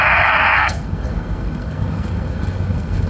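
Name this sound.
television static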